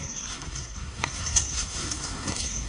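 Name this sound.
outdoor ambience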